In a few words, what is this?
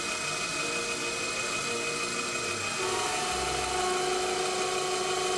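lathe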